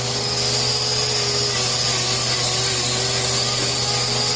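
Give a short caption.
Hand-held hoof grinder (angle grinder with a trimming disc) running against a cow's hoof, its whine sagging and recovering as it cuts.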